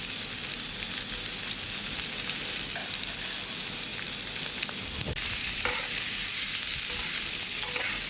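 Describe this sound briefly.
Potatoes and onions sizzling in hot oil in a kadhai, stirred with a metal spatula.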